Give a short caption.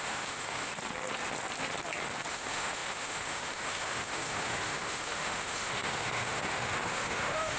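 Steady rain falling on pavement and roofs, a continuous even hiss and patter.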